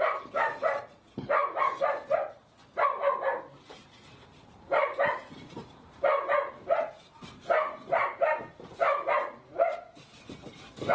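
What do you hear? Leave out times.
A dog barking again and again, in quick runs of two to four short barks with brief pauses between.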